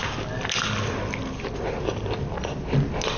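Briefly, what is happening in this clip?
Close-miked eating: a person biting and chewing crisp food.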